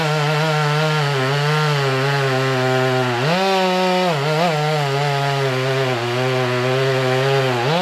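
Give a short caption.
Chainsaw idling.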